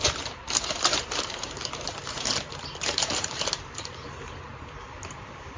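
Paper fast-food bag rustling and crinkling as a hand reaches into it and handles what's inside, busiest in the first few seconds, then quieter and sparser.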